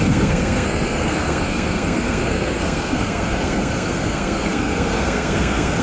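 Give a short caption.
Heavy ocean surf.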